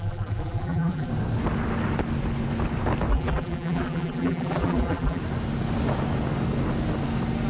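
Small motorboat's engine running steadily under way, with wind noise on the microphone and rushing water; the engine note shifts about a second in.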